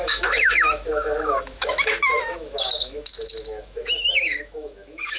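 Male budgerigar chattering and warbling: a run of quick chirps, clicks and whistled up-and-down glides over a wavering warble, growing sparser near the end.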